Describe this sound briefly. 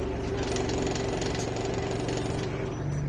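City bus engine running, heard from inside the passenger cabin as a steady low drone.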